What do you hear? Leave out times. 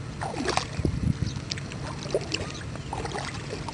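Shallow water sloshing and splashing around bare legs wading through a flooded field.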